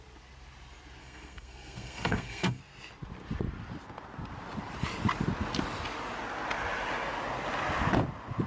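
Car door of a 2005 Honda Civic Type-R: the interior handle and latch click twice about two and a half seconds in, then the door is opened, with background hiss rising and small knocks. The door shuts with one loud thud about a second before the end.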